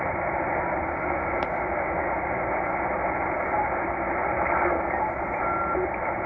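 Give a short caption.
Shortwave static hiss from a Tecsun H-501x receiver's speaker in upper sideband while it is tuned slowly across the utility band above the 20-metre ham band.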